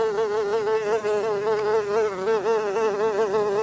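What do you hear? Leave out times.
Housefly wings buzzing: a loud, continuous buzz whose pitch wavers quickly.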